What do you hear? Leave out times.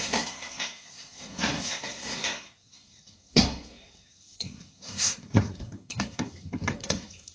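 Dishware handled on a stainless steel kitchen counter: a bowl clinking and scraping.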